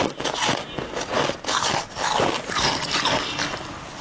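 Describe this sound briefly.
A person crunching and chewing mouthfuls of white shaved ice: a dense, irregular run of crisp crackling crunches.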